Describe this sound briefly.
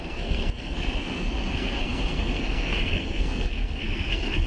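Strong wind rushing over the microphone aboard the Hulk steel roller coaster, over the low rumble of the train running fast along the track.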